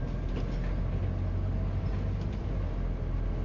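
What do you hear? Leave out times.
Scania CN230UB Omnicity single-deck bus heard from inside the cabin while under way.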